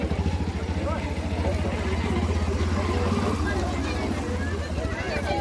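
A three-wheeled auto-rickshaw's small engine idling steadily with a fast, even pulse, under the chatter of voices in a busy market.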